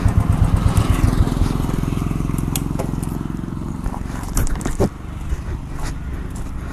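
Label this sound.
motorcycle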